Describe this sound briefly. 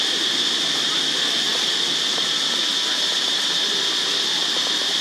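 Steady high-pitched insect drone over a constant outdoor hiss.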